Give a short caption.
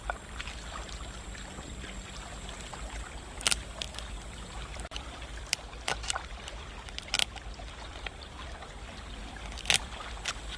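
A river running steadily, with sharp knocks scattered through as a knife cuts on a wooden log slice.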